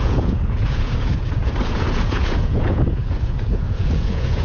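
Heavy wind buffeting on the microphone over the rumble of a mountain bike's tyres on wet, muddy singletrack, with frequent knocks and rattles from the bike over the rough trail.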